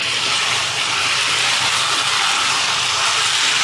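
Shredded cabbage, peas and tomato masala sizzling steadily in a pan on a medium flame, the sizzle growing slightly louder.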